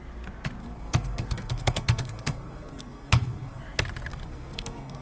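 Typing on a computer keyboard: a run of irregular key clicks, with two louder key strikes about three and four seconds in.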